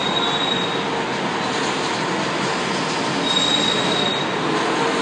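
São Paulo Metro Line 1 train at the platform: steady running noise of the train with two brief high wheel squeals, one about half a second in and another near the end.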